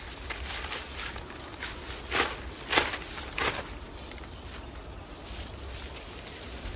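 Wind buffeting the microphone as a low steady rumble, with three short rustles about two and a half seconds in as a folded fabric ground sheet is shaken open.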